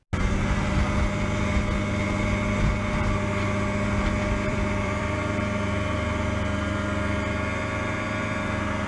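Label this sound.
aircraft engine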